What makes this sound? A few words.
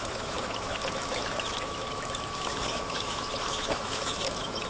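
stream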